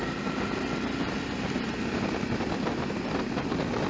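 Suzuki V-Strom 650's V-twin engine running steadily at a cruise, with wind noise on the microphone.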